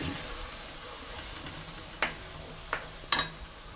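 Ground masala paste sizzling as it fries in oil in an aluminium kadhai, stirred with a plastic spatula. Three sharp clicks come a little after two seconds, near three seconds and just after three seconds, the last the loudest.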